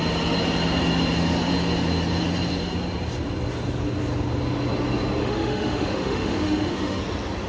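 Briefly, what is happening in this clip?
Heavy trucks' diesel engines running on a steep hill road.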